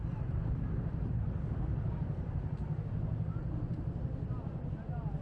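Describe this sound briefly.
City street traffic: a steady low rumble of passing cars.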